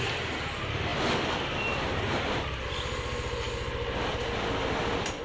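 Motor scooter's single-cylinder engine running at low speed while the scooter rolls in to park, picked up by a helmet-mounted microphone. The engine sound drops sharply near the end.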